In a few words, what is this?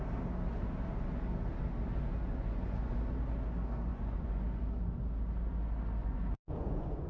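engine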